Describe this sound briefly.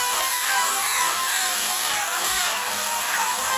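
Handheld angle grinder running against a steel lawn tractor mower deck, grinding the metal down.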